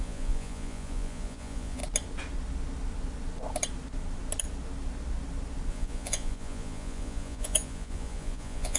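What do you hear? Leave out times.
Computer mouse clicking faintly: single clicks spaced through.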